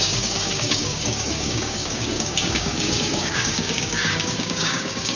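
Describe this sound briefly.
Chopped onions sizzling in hot oil in an aluminium kadai, a steady hiss.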